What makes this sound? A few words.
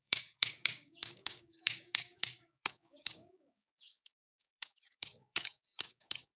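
blade on wood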